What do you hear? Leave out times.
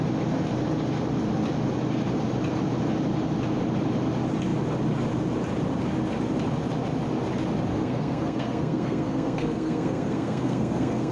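Belt-driven stone flour mills (atta chakki) running together, with a loud, steady mechanical rumble and a low hum from the motors, flat belts and grinding stones.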